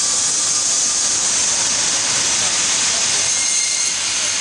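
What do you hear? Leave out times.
Wood-Mizer WB2000 wide-band sawmill's band blade running and cutting through a log: a steady high hiss of sawing.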